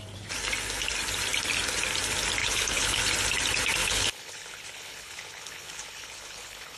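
Small minced-meat balls sizzling and crackling as they fry in shallow oil in a non-stick pan, with a dense hiss full of sharp spitting pops. The sizzle cuts off suddenly about four seconds in, leaving only a faint hiss.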